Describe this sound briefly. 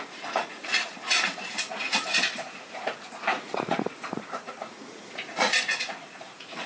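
Dog eating from a stainless steel bowl: irregular crunches and clinks of the metal bowl.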